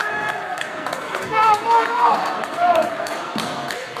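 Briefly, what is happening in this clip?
Basketball game in a gymnasium: many voices shouting and cheering over one another, with a basketball bouncing and thudding on the court, all echoing in the large hall.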